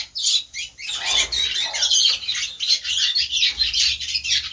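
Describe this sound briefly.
Young chestnut-bellied seed finches (curiós) in cages chirping and twittering in busy bursts that come and go.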